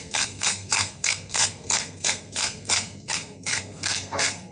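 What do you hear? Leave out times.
Hand-twisted pepper mill grinding black pepper.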